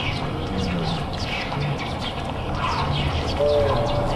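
Forest birdsong: several small birds chirping in quick, falling notes over a steady background hum of the woods, with a brief lower call about three and a half seconds in.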